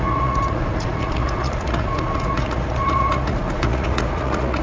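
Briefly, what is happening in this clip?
Small clicks and taps of hand work fitting a screw and a metal contact plate into a toy's plastic battery box. Under them run a steady low hum and a faint high beep that repeats over and over.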